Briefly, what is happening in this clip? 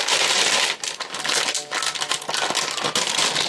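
Crinkly sock packaging being crumpled and torn open by hand.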